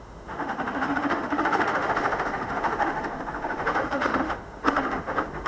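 Screwdriver turning a licence-plate screw, giving a rapid, dense clicking rattle for about four seconds, then two shorter bursts near the end.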